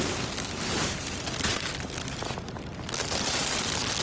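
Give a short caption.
Plastic garbage bags rustling and crinkling as they are handled, in several loud bursts.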